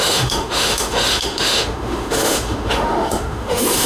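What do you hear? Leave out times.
Close-miked eating sounds: chopsticks clicking and scraping against a ceramic bowl as rice is scooped up, with chewing and mouth sounds between them. They come as many irregular sharp clicks.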